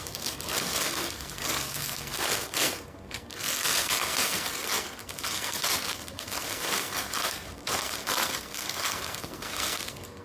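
Clear plastic clothing bags crinkling and rustling in irregular bursts as a garment is pulled out and handled.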